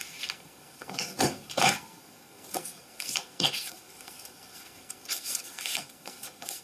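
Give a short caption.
Corner Trio Punch clicking as paper corners are punched.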